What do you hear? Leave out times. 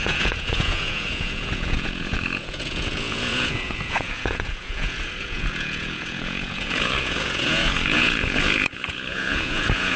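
Off-road racing motorcycle engine revving hard and changing pitch again and again as it is ridden at race pace, the throttle chopped off abruptly a few times before picking up again.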